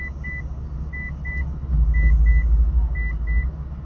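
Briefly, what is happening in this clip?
Low, steady rumble inside a car idling at a stop, with a turn-signal indicator ticking.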